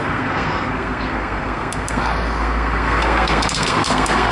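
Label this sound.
hand tools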